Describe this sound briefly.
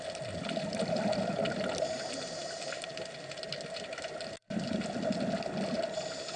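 Scuba diver breathing through a regulator, heard underwater through a camera housing.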